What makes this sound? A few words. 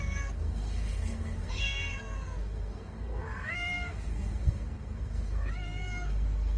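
cat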